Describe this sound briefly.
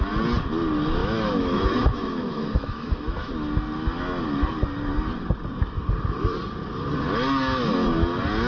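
Off-road motorcycle engine revving up and down over and over as the bike is ridden along a trail. Knocks and clatter come through as it rides over rough ground.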